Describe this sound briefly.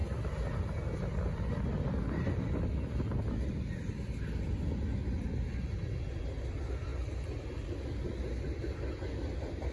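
Freight train rolling past: a loud, steady rumble of steel wheels on the rails.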